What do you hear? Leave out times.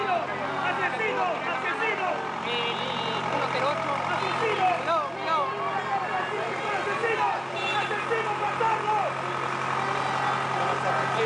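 Many overlapping voices shouting and talking throughout, over the steady low hum of a large vehicle's engine idling.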